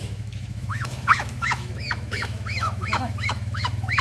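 An animal crying over and over in short, high, rising-and-falling calls, about three a second, starting about a second in. A steady low hum runs underneath.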